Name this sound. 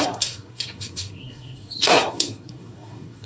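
camera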